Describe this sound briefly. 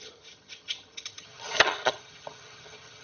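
Kitchen knife cutting through bell pepper on a plastic cutting board: a few crisp cuts and snaps.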